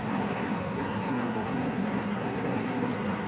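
Rolls-Royce gas turbine (a Tornado auxiliary power unit fitted to a Robinson R22 helicopter) running at high speed, brought up to 100% for flight. It makes a loud, steady rush with thin high whines on top that creep slightly upward, cutting in abruptly just after the start.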